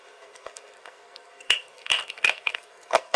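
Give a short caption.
Close-up crunching of baked clay being chewed: dense runs of sharp cracks and crackles, broken by a few short pauses.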